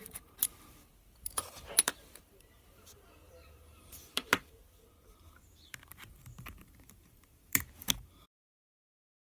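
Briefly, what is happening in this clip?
Small metal clicks and taps of tools handled on a rebuildable atomizer deck with a fused clapton coil in place.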